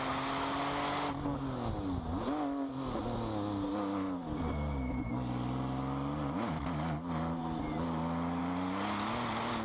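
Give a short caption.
Twin-turbo flat-six of a 700 hp Porsche 911 GT2 pulling hard, its pitch rising and falling again and again as it accelerates, shifts and brakes for corners.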